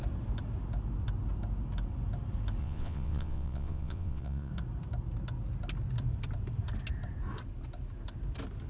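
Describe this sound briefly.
Car interior road noise while driving in the rain: a steady low rumble from the engine and wet tyres.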